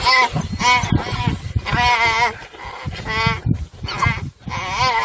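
An antelope bleating in distress while still alive under attack by African wild dogs: about six wavering, high bleats, the longest about one and a half seconds in.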